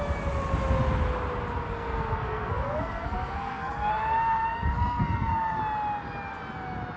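A fire truck siren on a 2017 KME Severe Service aerial ladder truck, wailing on an emergency response. Its pitch glides slowly down for about three seconds, rises over the next two and a half, then falls again near the end, over a low rumble.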